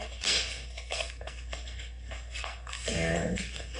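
Handling noise as a boxed makeup collection is reached for and picked up: one sharp knock about half a second in, then a few faint clicks and rustles.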